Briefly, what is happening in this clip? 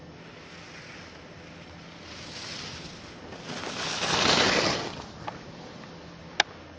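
Skis carving on hard-packed snow as a giant slalom skier passes close by.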